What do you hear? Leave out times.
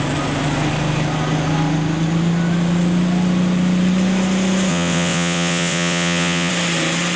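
John Deere 4430 Super Farm pulling tractor's turbocharged diesel engine at full power hauling the sled, with a high turbo whine that climbs early on and an engine pitch that wavers up and down under the load.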